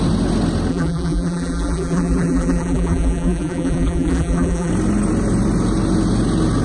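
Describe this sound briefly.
Skid steer's diesel engine running steadily close by, its sound shifting slowly as the machine moves around.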